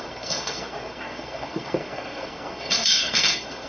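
Kitchen tongs clinking and scraping against the stainless steel inner pot of an Instant Pot as cooked ribs are lifted out. There are a few sharp clicks, the loudest about three seconds in.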